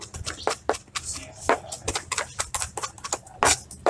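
Knife chopping garlic on a plastic cutting board: a run of quick blade knocks, about five a second, uneven in strength with a few sharper strikes.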